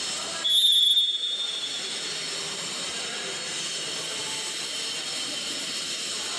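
A referee's whistle gives one short blast about half a second in, over steady, dense background noise in the hall.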